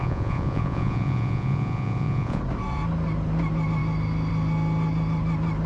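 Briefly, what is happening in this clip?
Race car engine heard from inside the cabin on track, holding steady revs that step up a couple of times.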